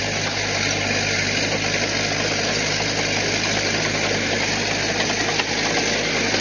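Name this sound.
bulldozer engine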